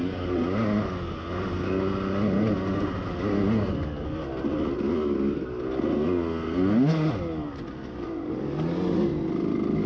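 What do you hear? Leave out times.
KTM two-stroke off-road dirt bike engine, heard from the rider's helmet, revving up and dropping back again and again as the throttle is worked through the trail.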